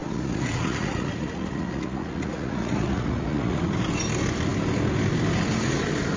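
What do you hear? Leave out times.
Steady motor vehicle noise that swells and fades several times.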